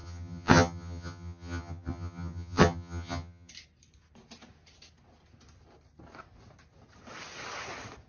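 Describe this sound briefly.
A large cardboard shipping box being cut open and unpacked.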